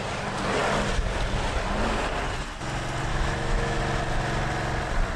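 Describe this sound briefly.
Engine of a Stiga ride-on lawn mower running on fresh oil and a new oil filter, a test run after the oil change.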